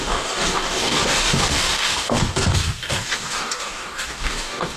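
Irregular knocks and scrapes of people moving over rock and handling climbing gear in a mine adit, with a few short falling squeaks about two seconds in.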